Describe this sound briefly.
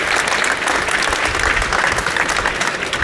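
Audience applauding.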